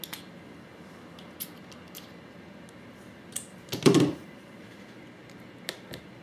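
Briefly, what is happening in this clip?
Small clicks and taps of Allen keys and small marker parts being handled on a workbench while a paintball marker's breech eyes are taken apart.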